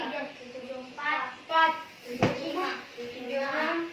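Children's voices in a small room, with one sharp knock about two and a half seconds in.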